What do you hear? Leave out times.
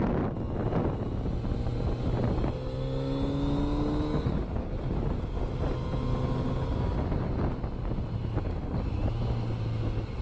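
Kawasaki Z900RS inline-four engine heard from the rider's seat while under way, its pitch rising in several stretches as it pulls up through the revs.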